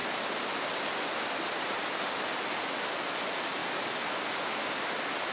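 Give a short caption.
Whitewater rapids of a mountain river rushing, a loud, steady roar of water that does not let up.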